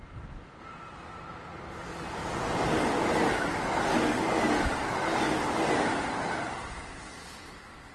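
Electric multiple-unit commuter train passing at speed along the platform. It builds up over a couple of seconds, is loudest in the middle with a rapid run of wheel clatter, then fades away.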